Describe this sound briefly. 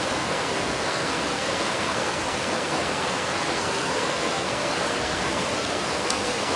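Shallow mountain stream rushing and splashing over boulders, a steady rush of water.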